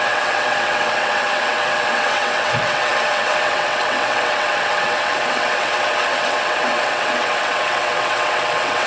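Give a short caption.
Steady machine-like whir with a faint constant hum.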